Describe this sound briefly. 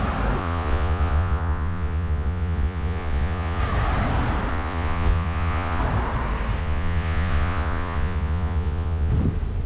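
Steady wind rumble on the microphone of a camera moving along a road, with passing cars swelling and fading several times.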